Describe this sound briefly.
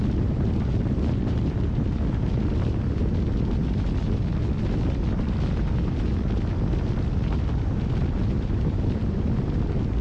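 Wind buffeting the microphone.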